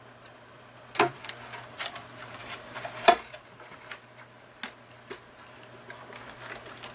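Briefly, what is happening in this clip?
Light clicks and taps of hands unplugging a small plastic wire connector and handling a hoverboard's plastic top shell.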